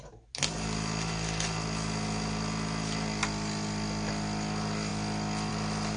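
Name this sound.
desoldering pump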